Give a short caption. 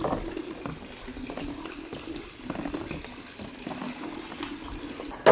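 Hammer driving nails into the wooden roof frame.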